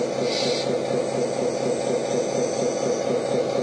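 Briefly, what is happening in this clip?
Simulated diesel engine idling steadily from a LESU 6x6 RC dump truck's sound unit.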